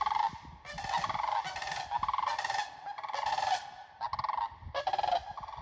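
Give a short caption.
A dog barks a few times, the first bark loud and the later ones quieter.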